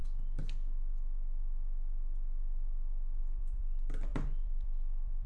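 Scissors snipping black stretch elastic beading cord: a few short sharp clicks, the strongest about four seconds in, over a steady low hum.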